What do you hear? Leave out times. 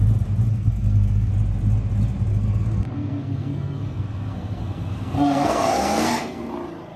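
Car engines pulling away one after another. A deep, steady engine rumble runs for the first two-thirds.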